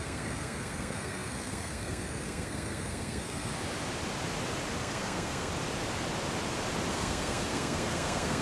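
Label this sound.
river rapids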